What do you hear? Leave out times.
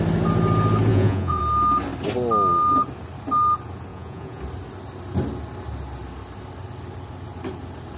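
Toyota Dyna dump truck engine idling.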